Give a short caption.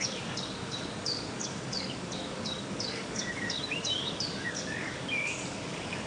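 Small birds calling and singing.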